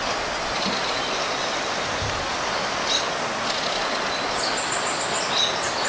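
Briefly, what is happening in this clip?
River water flowing steadily over a rocky bed.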